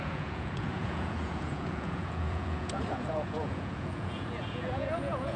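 Outdoor background at a small-sided football game: a steady low rumble with distant shouts and calls from the players, clearest from about two and a half seconds in and again near the end.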